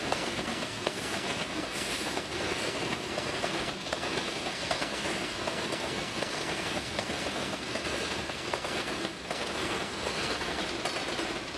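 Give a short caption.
Loaded covered hopper cars of a sand train rolling past at speed: a steady rumble of steel wheels on rail, with the clickety-clack of wheels passing over rail joints.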